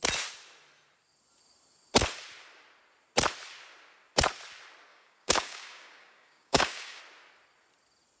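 Six suppressed shots from a Walther PPQ 9mm pistol, each a sharp crack with a short echo trailing off. The shots come about one to two seconds apart, the first gap the longest.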